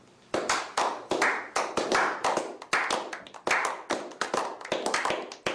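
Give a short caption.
A slow clap by a small group.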